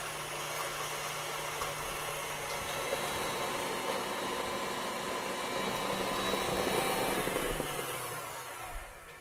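Electric stand mixer running steadily at high speed, beating eggs and sugar toward the ribbon stage for a sponge cake; the faint motor hum fades out near the end.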